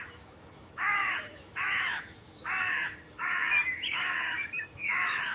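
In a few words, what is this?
crow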